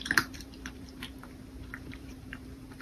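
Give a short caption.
Cat crunching dry kibble: faint, irregular crunches and clicks as it chews.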